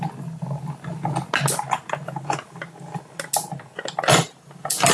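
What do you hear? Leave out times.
Plastic cutting plates being handled and set into a Stampin' Cut & Emboss manual die-cutting machine: a series of clicks and knocks.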